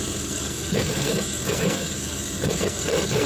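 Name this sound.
sewing machine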